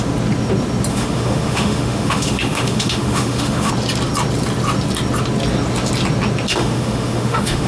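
Metal fork clinking and scraping against a plate in short, irregular clicks, with quiet chewing between bites, over a steady low hum.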